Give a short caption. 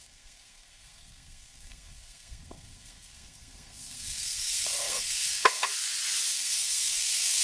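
Thin strips of raw American Wagyu sirloin tip sizzling on a hot Blackstone flat-top griddle.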